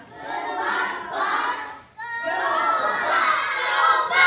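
A class of young children shouting and cheering together, swelling into a louder, fuller group cheer about two seconds in.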